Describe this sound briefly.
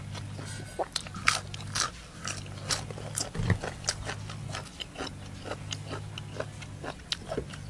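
Close-miked chewing and crunching as a person eats boiled beef shank with raw vegetables: irregular crisp crunches and wet mouth clicks, over a low hum.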